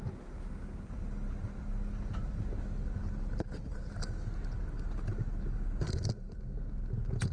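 Jeep Wrangler engine running at idle, with several sharp clicks and knocks over it, the clearest nearly three and a half seconds in and a few more in the last two seconds.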